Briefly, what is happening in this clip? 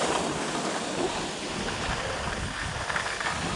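Wind rushing over the microphone of a camera carried by a skier moving downhill.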